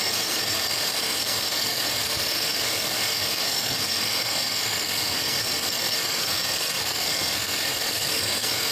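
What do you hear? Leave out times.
Hose-type pet blow dryer running steadily with a high whine, its air stream blowing on a Saint Bernard's coat.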